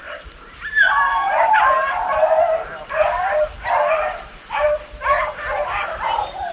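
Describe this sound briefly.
A pack of rabbit hounds baying and yelping while running a rabbit's trail.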